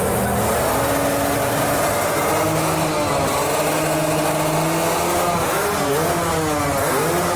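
Several Kawasaki Ninja RR 150 two-stroke motorcycle engines running together and being revved, their pitches overlapping and gliding up and down, with quicker throttle blips in the second half.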